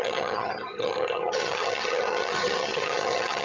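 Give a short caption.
Small bench drill press running steadily with a constant motor hum while its thin bit bores and scrapes into a block of red angsana (sono kembang) hardwood.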